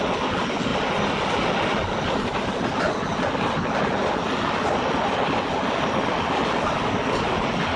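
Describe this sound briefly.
Handheld gas blowtorch burning with a steady hiss as its flame scorches the surface of a turned areca-root vase, with a few faint clicks.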